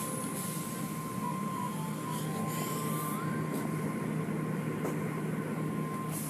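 Automatic tunnel car wash heard from inside the car: a steady run of machinery noise and water spray, with a constant high whine, as the hanging cloth curtains wash over the car. Short hissing spells of spray come and go.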